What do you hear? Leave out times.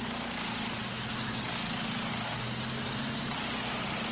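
Wood chippers at work: a tractor-towed chipper chipping logs.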